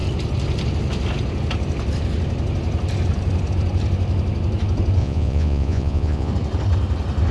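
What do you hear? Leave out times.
An engine or machine running steadily, with a low rumble and a steady hum, and a few sharp clicks.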